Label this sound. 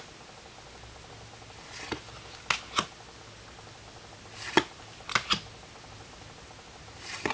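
playing cards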